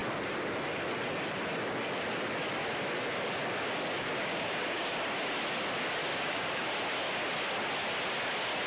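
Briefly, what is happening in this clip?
Wind rushing over the onboard camera microphone of a Multiplex Twin Star 2 model plane in flight, mixed with the noise of its twin electric motors.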